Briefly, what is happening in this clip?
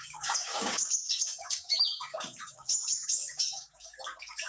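Male Van Hasselt's sunbird (kolibri ninja) singing in runs of high, rapid twittering notes over trickling running water.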